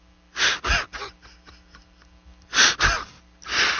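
A man's breaths into a close microphone, sighing and gasping in three short bouts: about a second in, around three seconds, and just before the end, with near silence between.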